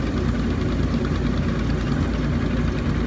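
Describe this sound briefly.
Engine of a water-well boring rig running steadily, driving the rig through V-belts, with an even low hum.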